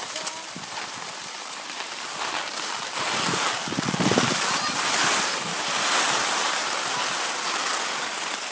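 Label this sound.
skis on snow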